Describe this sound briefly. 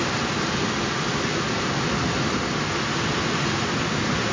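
Steady rush of air past a glider's canopy in flight, heard from inside the cockpit.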